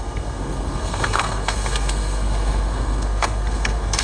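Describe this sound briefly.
Sharp metal clicks and clacks from a folding metal-framed fishing chair being set up.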